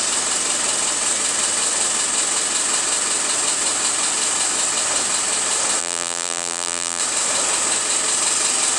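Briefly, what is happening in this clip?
Land Rover 200TDi 2.5-litre four-cylinder turbodiesel starting on its first start after two years unused: it fires almost instantly from silence and settles into running steadily.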